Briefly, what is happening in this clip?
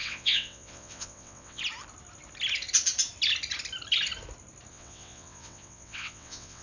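A flock of budgerigars chirping and chattering: short, high chirps coming in quick clusters throughout.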